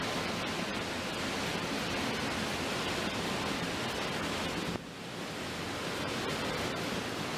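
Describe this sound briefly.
Class 18E electric locomotive's cooling blowers running steadily as a loud, even rush of air.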